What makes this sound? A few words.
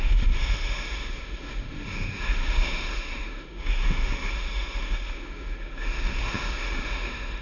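skis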